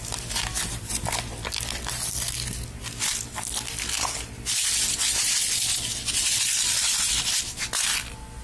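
Crushed plastic instant-noodle cup and its printed lid crackling and crinkling under a hand: scattered sharp crackles at first, then dense crinkling from about four and a half seconds in that stops suddenly near the end.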